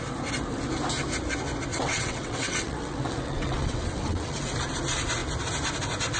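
A small brush scratching and dabbing thick grease into the slots of an electric rotisserie barbecue's metal rail, in short strokes that come quicker near the end, over a low steady hum.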